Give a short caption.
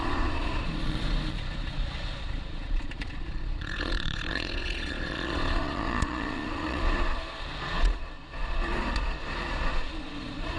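Motocross bike's engine heard from a camera mounted on the bike, revving up and falling back again and again as the rider accelerates and shifts over rough ground.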